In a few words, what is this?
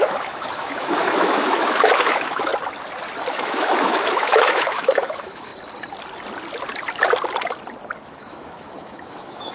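river water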